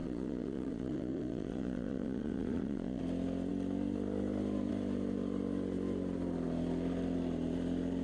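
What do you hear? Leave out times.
A 2016 Kawasaki Brute Force 300 ATV's single-cylinder engine running under load while riding, its note rising and falling with the throttle.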